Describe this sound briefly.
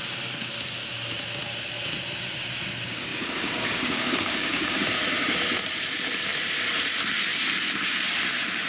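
N-gauge model train, a JR 485 series 3000 set, running on canted model track: a steady rolling hiss of wheels and running gear.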